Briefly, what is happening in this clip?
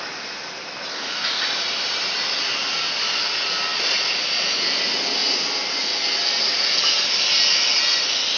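Automatic straight-seam welding machine running along a steel pipe's longitudinal seam.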